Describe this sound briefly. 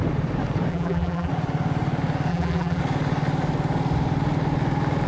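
Motorcycle engine running steadily at cruising speed, heard from the rider's own bike on a rough dirt track, with a low rumble under it.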